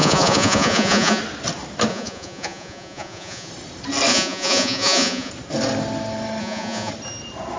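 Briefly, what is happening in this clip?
Spangle film motif machine for non-hole hot-melt spangles running with a fast, even mechanical rhythm in stops and starts.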